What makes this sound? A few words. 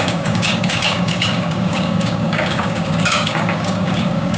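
dishes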